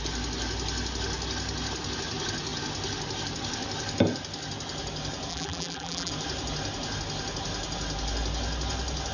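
A beater whisking the eggnog egg mixture in a bowl: a steady, rapid mechanical clicking whir, with one sharp knock about four and a half seconds in.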